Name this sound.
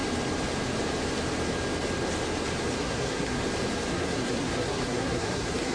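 machine drone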